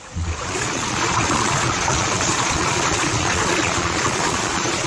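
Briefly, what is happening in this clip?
A small stream flowing.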